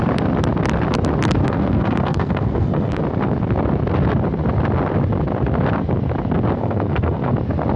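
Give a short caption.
Heavy wind rushing over the microphone of a phone carried on a moving scooter, a dense steady rumble.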